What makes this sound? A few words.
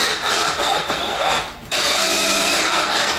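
cordless drill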